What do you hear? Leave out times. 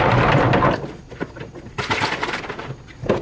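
Water running from a tap in two spells.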